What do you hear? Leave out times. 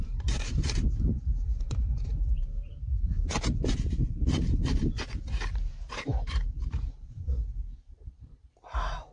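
Hand tool digging into stony ground.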